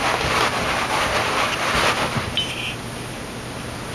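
Scuffling and rustling on carpet as a kitten tussles with a sock puppet, fading out after about two and a half seconds. A short high tone follows.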